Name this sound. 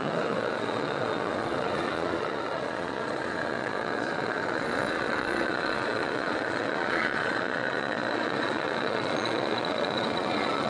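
model train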